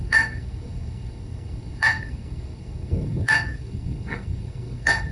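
Pen tapped against a ceramic mug four times, about a second and a half apart, each a sharp clink with a brief ring, played as a slow ticking.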